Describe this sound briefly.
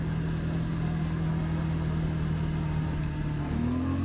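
ATV engine running steadily.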